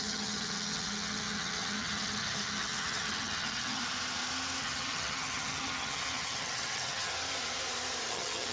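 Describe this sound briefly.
Super stock diesel pulling truck's turbocharged diesel engine at full power making a pull, with a dense high hiss over the engine note.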